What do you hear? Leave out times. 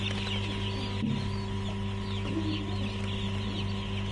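A large flock of three-day-old poultry chicks peeping continuously, many high chirps overlapping into a dense chatter, over a steady low hum.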